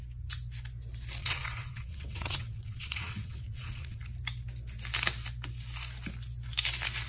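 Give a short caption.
Hands crushing and crumbling dry floral foam crusted with dried paste and sprinkles.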